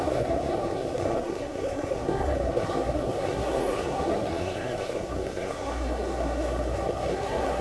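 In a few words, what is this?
hum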